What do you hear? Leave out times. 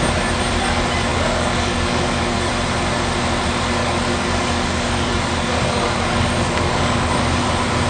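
A NIR CAF 4000 Class diesel multiple unit standing at the platform with its engines idling: a steady diesel hum with several steady tones over a low rumble.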